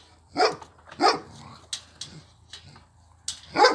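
Husky giving four short barking calls: one at the start, two more within the first second and a half, and one near the end, with a few faint clicks in the gap between.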